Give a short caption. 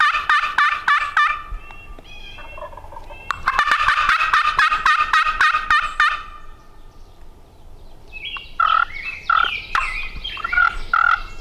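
Wild turkey gobbler gobbling.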